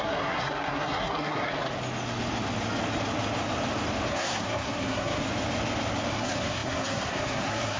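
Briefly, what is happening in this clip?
A diesel train on the move.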